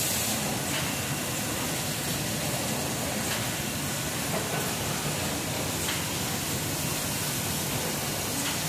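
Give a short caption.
Automatic case making machine running: a steady, loud hiss of air with occasional faint clicks and knocks from the mechanism.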